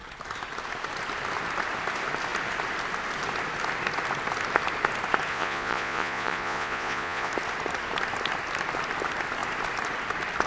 Edinburgh. Church of St Mary. Applause.